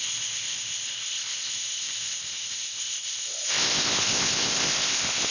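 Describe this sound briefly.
Pigeon pressure cooker hissing steam at its weight valve.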